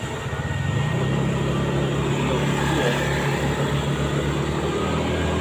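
Motor scooter engine running at a steady speed close by, a constant low hum over road and wind noise.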